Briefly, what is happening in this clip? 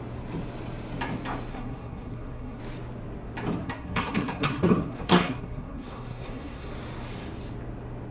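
Cavity wax being sprayed through a long extension hose into the car's body cavity.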